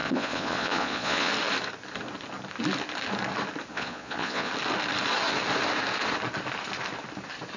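Black plastic bag crinkling and rustling as it is pulled off a cardboard parcel box. It is loudest about a second in and again about five seconds in.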